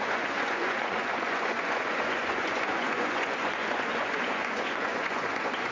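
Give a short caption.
Audience applauding steadily: many people clapping at once.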